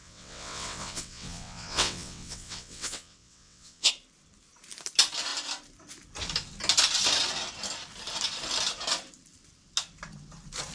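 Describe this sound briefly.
Handling noise as a Moultrie All-in-One hog feeder is lifted by hand to be hung: repeated knocks and clanks against the feeder, mixed with rustling and a low rumble.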